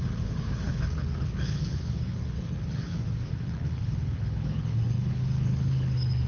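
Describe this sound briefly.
A group of motorcycles riding slowly past in a procession, their engines running together.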